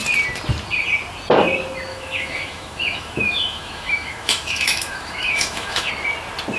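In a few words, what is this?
metal table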